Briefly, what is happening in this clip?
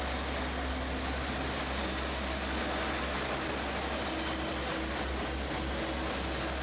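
Two-car KiHa 40-series diesel railcar train (KiHa 47 and KiHa 40) idling at the platform with a steady diesel engine sound.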